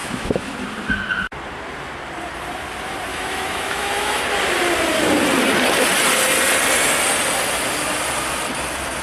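Hydrogen fuel-cell electric racing kart passing close by: its electric drive whine and running noise swell, drop in pitch as it goes past about five and a half seconds in, then fade away.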